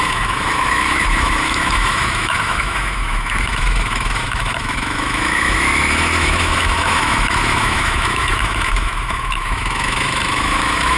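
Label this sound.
motorcycle engine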